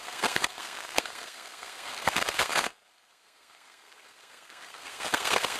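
Crackling rustle and snapping of dry leaf litter and twigs as red deer move close by, in uneven clusters of sharp crackles. It drops away abruptly a little over two and a half seconds in, and another cluster of crackling comes near the end.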